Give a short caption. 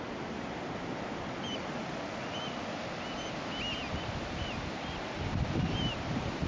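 Steady surf breaking on a sandy beach.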